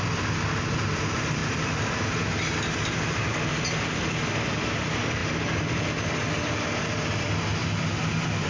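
Small petrol engine running steadily, driving a double-paddle dough mixer through its reduction gearbox, chain and gears.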